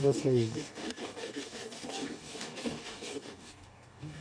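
Hands rubbing and smoothing wet mud over the body of a mud cookstove, a rapid run of scratchy rubbing strokes that fades out near the end.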